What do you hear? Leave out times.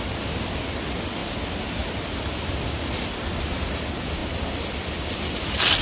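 Insects trilling as one steady, continuous high-pitched chorus.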